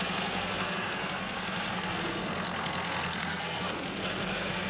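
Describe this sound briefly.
1976 John Deere 510 backhoe's four-cylinder turbo diesel engine running at a steady idle.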